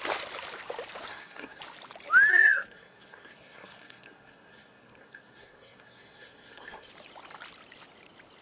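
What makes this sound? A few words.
water splashing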